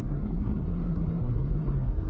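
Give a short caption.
Inside the cabin of a 2005 Audi A6 2.4 at cruising speed: the V6 petrol engine drones steadily under tyre and road rumble.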